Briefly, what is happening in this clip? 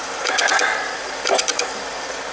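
Metal spurs jingling.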